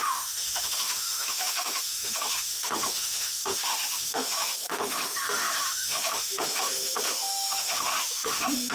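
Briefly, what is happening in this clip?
Egg frying in oil in a small metal pan: a steady sizzle, with a metal spatula scraping and tapping against the pan as the egg is stirred and scrambled.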